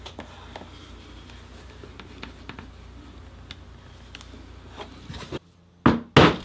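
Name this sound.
mallet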